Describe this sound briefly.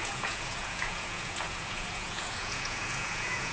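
Cornstarch-dusted potato fries deep-frying in hot oil in a pan on their first, par-cooking fry: a steady sizzle with scattered small pops and crackles.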